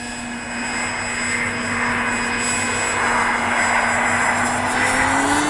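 Electric motor and propeller of a Sky Hunter radio-controlled plane running as the plane makes a close, low pass, growing steadily louder as it comes near. The motor's pitch rises near the end.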